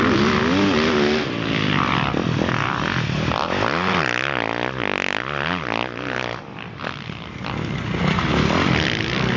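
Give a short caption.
Motocross bike engines revving hard and backing off as riders race over jumps and through corners, the pitch rising and falling again and again.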